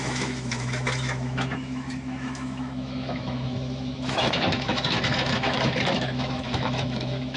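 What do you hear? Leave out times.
JCB 3DX backhoe loader's diesel engine running steadily.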